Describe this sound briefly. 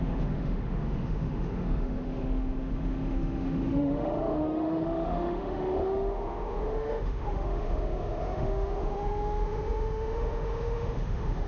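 Lexus LFA's V10 engine heard from inside the cabin.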